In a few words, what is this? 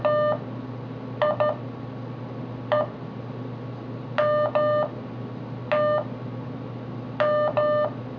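Morse code tones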